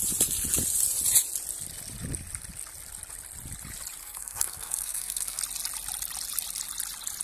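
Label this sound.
hose water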